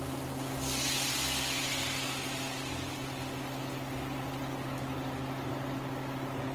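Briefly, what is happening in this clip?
Whole shrimp sizzling in a frying pan over a steady low hum.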